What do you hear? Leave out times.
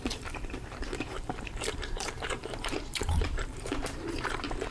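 Close-miked chewing of smoked hunting sausages by two people, made up of many small, irregular mouth clicks and smacks.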